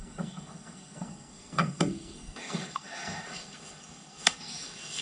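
A few sharp clicks and light knocks, two close together about one and a half seconds in and one more near the end, from a grease gun being worked on the grease nipples of a Honda BF30 outboard's mounting bracket.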